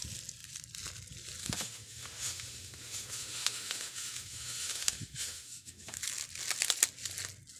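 Thin black plastic parcel wrapping crinkling and crackling as scissors cut through it and hands pull it open, with many sharp little clicks.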